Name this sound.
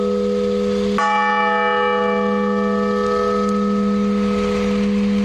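church bell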